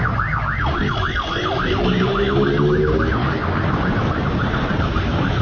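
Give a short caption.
Motorcycle engines running hard and revving up in pitch several times as they accelerate, with a fast rattling engine pulse and wind rush on the microphone.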